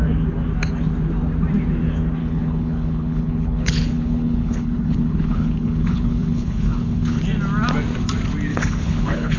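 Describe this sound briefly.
Golf clubs striking balls on a driving range.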